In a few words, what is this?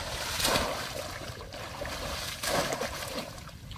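water splashing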